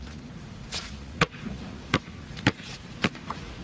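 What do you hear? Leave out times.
A basketball being dribbled on an asphalt court.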